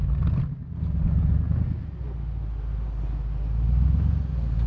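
Off-road rock crawler's engine working hard as the vehicle climbs over boulders, its revs rising and falling.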